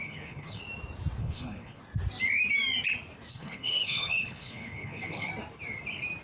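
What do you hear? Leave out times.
Birdsong background track.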